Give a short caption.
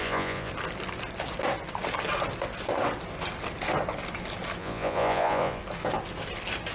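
Plastic bag crinkling and irregular metal clinks as a steel drive-clutch pulley is unwrapped from its bag and handled.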